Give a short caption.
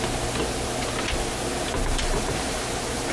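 Irregular light clicks and taps of the record player's small steel changer levers and linkage as they are prodded with a pick and pushed by hand, over a steady low hum.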